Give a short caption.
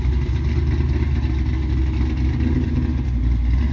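468 stroker big-block V8 running with a deep rumble.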